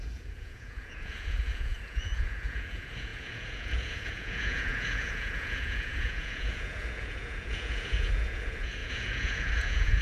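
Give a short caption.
Wind buffeting the microphone of a camera moving fast downhill, a gusty low rumble, over the hiss and scrape of sliding on packed snow.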